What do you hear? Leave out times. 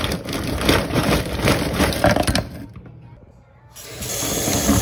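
Water from a kitchen faucet sprayer running into a stainless steel sink, cutting off and starting again a few times.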